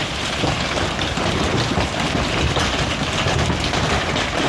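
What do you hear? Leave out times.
Heavy hail, up to golf-ball size, falling with rain: a steady dense hiss shot through with many sharp knocks of individual hailstones striking.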